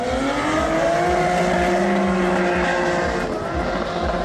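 Drift cars' engines held high in the revs through a tandem drift, the note rising slightly in the first second, holding, then falling away about three and a half seconds in, over a rough rumble of exhaust and tyre noise.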